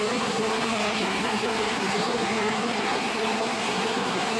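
Many honeybees buzzing around an opened hive, a steady hum.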